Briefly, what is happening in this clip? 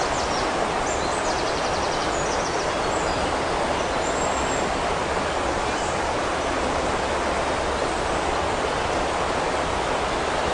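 Steady rushing of river water.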